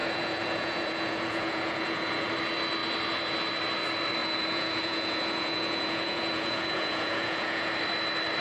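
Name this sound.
jet engine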